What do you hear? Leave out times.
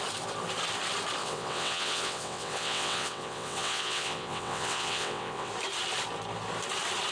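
Electric drum concrete mixer running.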